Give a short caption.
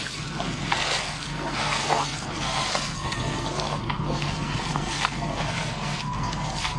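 Shallow river water rushing and splashing over stones, with a steady low rumble underneath.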